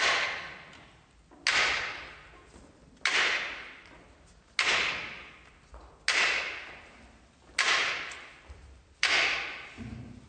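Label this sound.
sound effect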